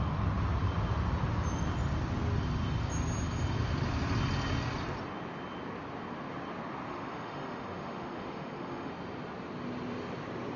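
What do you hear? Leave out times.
City buses and road traffic running at a bus terminal.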